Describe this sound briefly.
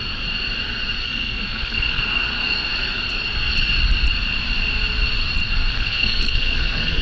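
Mitsubishi F-15J fighters' twin turbofan jet engines at taxi power: a steady high-pitched turbine whine over a low rumble.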